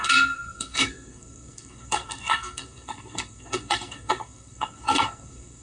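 Irregular metallic clicks and taps of a screwdriver turning the set screws on a ceiling fan's down-rod collar, metal on metal. The loudest click comes about a third of a second in, with a short ring.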